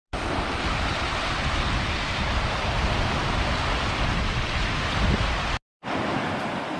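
Shallow, fast-flowing stream rushing over stones in rapids, a steady noisy rush of water with a heavy low rumble. It starts abruptly a moment in, cuts off just under six seconds in, and after a brief silence a second stretch of rushing river water follows.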